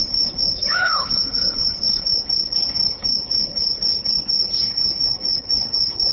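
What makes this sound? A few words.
cricket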